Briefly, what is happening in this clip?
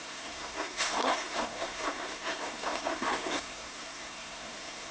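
Small metal cutlery stirring icing sugar and orange juice in a ceramic mug, scraping and clinking against the sides in irregular strokes.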